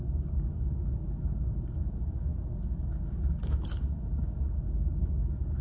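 Steady low rumble, with a brief rustle or click about three and a half seconds in.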